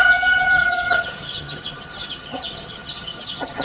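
A rooster crowing: the held end of one long call, which stops about a second in. Small birds chirp faintly after it.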